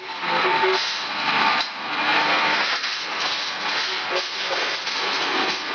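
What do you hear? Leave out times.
Power press and strip-feeding cut-to-length line running on a factory floor: dense machine noise with a steady whine through it and a few sharp knocks.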